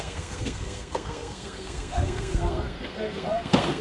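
Indistinct voices talking over low wind rumble on the microphone, with a few sharp knocks, the loudest near the end.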